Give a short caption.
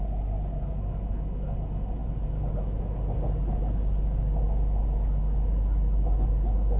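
Inside the passenger car of a CRRC Qingdao Sifang-built MTR Q-Train electric multiple unit running on the Kwun Tong line.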